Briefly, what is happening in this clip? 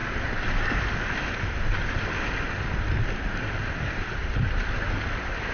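Whitewater rapids rushing steadily around a paddle raft: a continuous hiss of churning, breaking river water with a low rumble underneath.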